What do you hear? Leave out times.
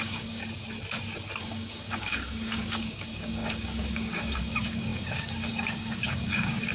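Soft mouth and chewing sounds of eating idli by hand, with small scattered clicks.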